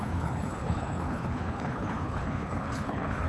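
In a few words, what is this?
traffic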